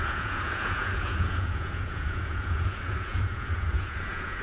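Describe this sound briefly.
Wind rushing over the microphone of a camera mounted on a moving motorbike, with the bike's engine running steadily underneath.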